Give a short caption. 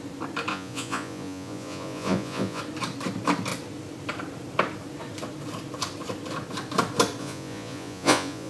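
Small irregular clicks and scraping of a precision screwdriver turning screws out of the plastic case of a RigExpert AA-200 antenna analyzer.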